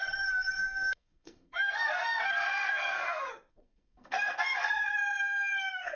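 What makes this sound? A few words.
rooster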